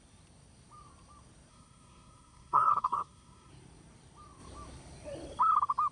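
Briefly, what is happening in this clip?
Zebra dove (perkutut) calling.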